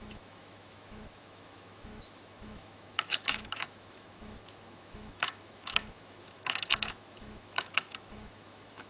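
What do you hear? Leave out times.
A white Java sparrow's beak tapping and pecking at a clear plastic bath dish and its water.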